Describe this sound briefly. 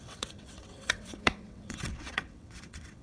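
Plastic ice cream cup and its printed lid being handled and peeled open: a string of small sharp crinkles and clicks.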